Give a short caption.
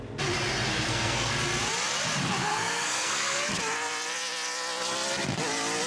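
BMW V8 engine of a Peugeot 205 rally car at full throttle on a rally stage. It revs hard, with the pitch rising and dropping through gear changes.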